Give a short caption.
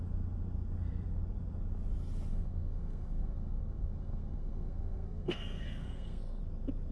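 Steady low rumble of an idling car engine, with a few short knocks and rustles scattered through it.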